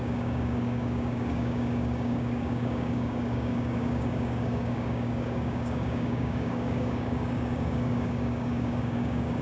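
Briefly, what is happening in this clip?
Horizontal directional drilling rig running under power, its diesel engine and hydraulics making a steady low drone while the drill carriage travels along the rack.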